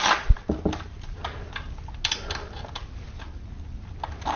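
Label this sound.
power tool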